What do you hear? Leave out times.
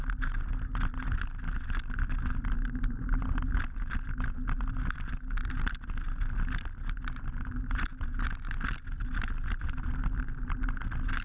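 Mountain bike riding over a loose gravel track: a constant rumble of wind and tyre noise on the camera, with a steady stream of irregular clicks and rattles from stones under the knobbly tyres and the shaking bike.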